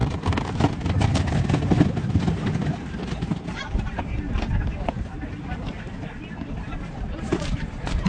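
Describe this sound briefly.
Wind rumbling on the microphone, with light clicks and scrapes of a knife against a plastic plate as small whole fish are scored. Voices in the background.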